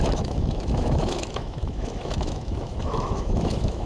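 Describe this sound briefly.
Downhill mountain bike (Kona Operator) descending fast on a dirt trail: a continuous rumble of knobby tyres over the ground and wind on the GoPro microphone, with frequent knocks and rattles from the bike over bumps, roots and rocks.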